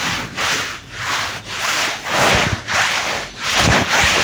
Sound effects > Other
Jacket Clothing movements
Sounds of clothes rustling, some walking movements
cloth, fabric, foley, jacket, rustle, walking